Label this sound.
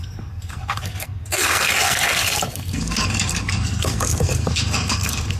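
pouring water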